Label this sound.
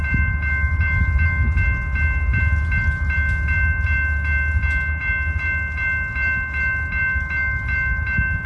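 crossing bell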